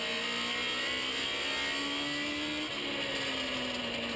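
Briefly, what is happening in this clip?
Baby Grand stock car's engine heard from inside the cockpit at racing speed.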